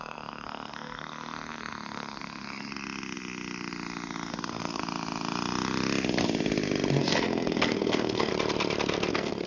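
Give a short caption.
Small gasoline engines of RC model aircraft in flight, among them the Phoenix Zero's single-cylinder 20 cc DLE 20 RA two-stroke, droning with the pitch wavering as the planes manoeuvre.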